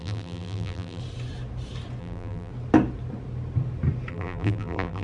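Small handling knocks: one sharp knock about two and a half seconds in, followed by a run of light clicks and taps, over a steady low hum.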